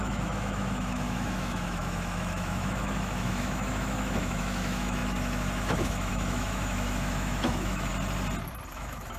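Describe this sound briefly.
Case 580SM backhoe's 95 hp Cummins diesel engine running steadily as the machine drives and works its front loader bucket, with a few sharp knocks along the way.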